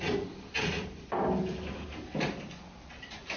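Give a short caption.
Irregular rustling, clicks and clunks as old wiring is pulled loose from a rusty steel vehicle frame.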